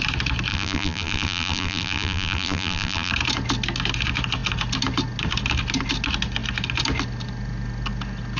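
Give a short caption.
Fast touch typing on a Cooler Master Storm QuickFire Rapid mechanical keyboard with linear Cherry MX Black switches and Vortex PBT doubleshot keycaps, its case cover removed.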